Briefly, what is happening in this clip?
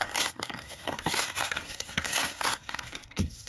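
A miniatures blister pack being torn open by hand: the clear plastic blister crinkles and the cardboard backing card tears in dense, irregular crackles.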